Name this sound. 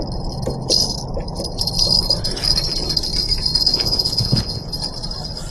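insects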